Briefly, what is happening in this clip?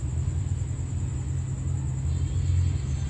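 Low, steady rumble of diesel locomotive GEA 4525 approaching while still some distance off, growing slightly louder.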